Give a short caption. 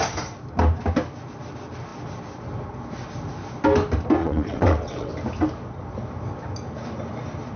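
Tap water running into a kitchen sink while dishes are washed.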